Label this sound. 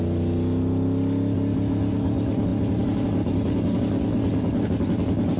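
car engine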